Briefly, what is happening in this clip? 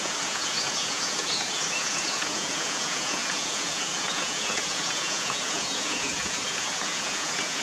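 Steady rain falling, an even hiss with scattered faint taps of drops.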